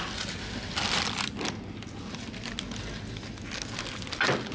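Rustling and crinkling noises, with a sharp knock about four seconds in.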